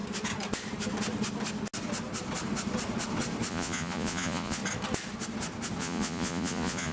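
Amanco 8 HP Mule Team hopper-cooled hit-and-miss petrol stationary engine running, with a rapid, even mechanical clatter of about six or seven clicks a second over a steady low hum.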